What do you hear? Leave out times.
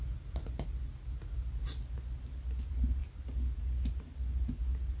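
Small metal tools clicking, ticking and scraping on a smartphone's screws, brackets and frame during a teardown. A precision screwdriver works a screw.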